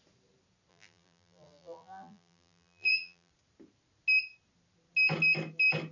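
Control-panel keys of a CNY E900 computerized embroidery machine beeping as buttons are pressed. There is a single short high beep about three seconds in and another just after four seconds, then a quick run of five beeps near the end.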